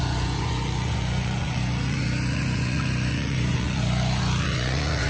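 The engine of a 4 GPM pressure washer running steadily at an even pitch.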